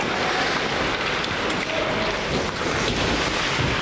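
Steady, loud noise of an ice hockey rink during play, with a low rumble growing in the last second or so.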